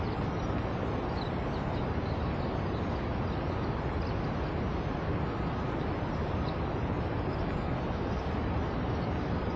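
Steady outdoor background hiss with faint, scattered calls of distant birds.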